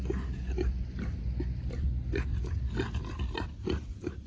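Pigs grazing and rooting close by: short snuffles, chewing and soft grunts, two or three a second.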